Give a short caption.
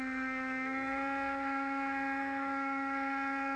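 Model airplane's motor and propeller running with a steady hum, over rushing wind.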